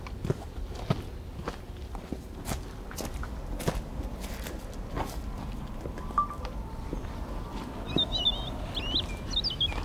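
Soft, irregular footsteps on a dirt hiking trail, with a bird chirping a few times near the end.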